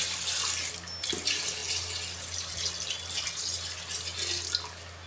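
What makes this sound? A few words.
pouring liquid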